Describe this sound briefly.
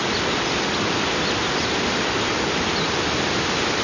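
Waterfall and cascading stream water rushing steadily, an even, unbroken hiss.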